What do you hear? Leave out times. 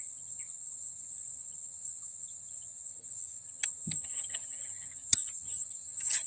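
Steady high-pitched insect chorus, a continuous chirring drone.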